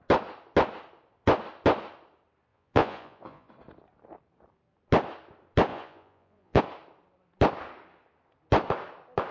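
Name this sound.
pistol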